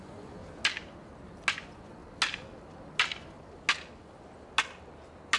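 Wooden tahtib staves clacking together in a stick duel: seven sharp strikes, about one every three-quarters of a second.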